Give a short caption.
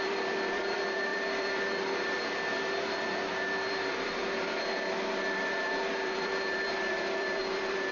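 2002 Oreck XL2 (XL3800H2) upright vacuum cleaner running steadily, with a steady hum and whine over the rush of air, while it is pushed across carpet. Its loudness swells and dips slightly as it moves.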